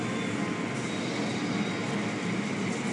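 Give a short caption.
Automatic car wash running, heard from inside the car: spinning cloth brushes and wash strips sweeping over the body and windshield with spraying water and a steady machinery hum.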